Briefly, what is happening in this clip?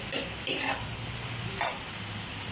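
Beef frying in oil in a frying pan over a high gas flame, with a faint steady sizzle. A metal spoon stirs and scrapes against the pan in about six short, sharp strokes.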